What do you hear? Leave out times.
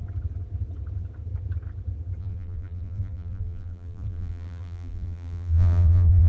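Worcester Bosch 29CDI condensing combi boiler with a steady low hum, faint crackle and water sounds. Its condensate is not draining away because the soakaway is blocked in clay, the cause of its EA fault.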